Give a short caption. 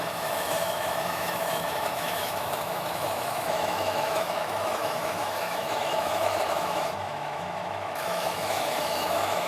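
Belt sander running with a hickory axe handle pressed against the moving abrasive belt, grinding the wood down to shape.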